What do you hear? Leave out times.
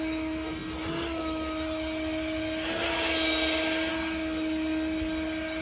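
Handheld leaf blower running steadily, blowing snow: a high, steady whine over the rush of air.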